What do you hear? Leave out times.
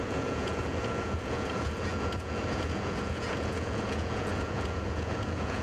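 Airbus A330-300 on its takeoff roll, heard from the cockpit: the engines at takeoff thrust with a loud, steady rumble of the wheels on the runway.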